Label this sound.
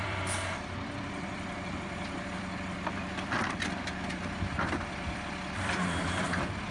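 garbage truck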